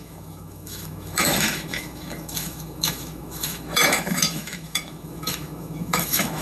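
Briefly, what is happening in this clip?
Metal spoon clinking against a large ceramic bowl as a broccoli salad is stirred and tossed.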